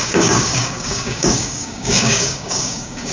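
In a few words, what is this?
spatula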